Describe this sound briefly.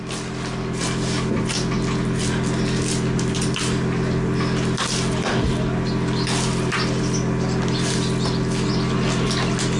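Hands kneading a large mass of tiri flatbread dough in a metal basin: irregular soft squishes and a few sharper knocks.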